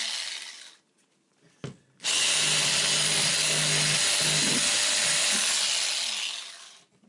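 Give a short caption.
Handheld power saw cutting through the wooden lath behind plaster.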